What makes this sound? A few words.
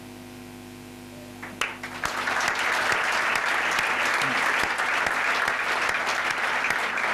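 applause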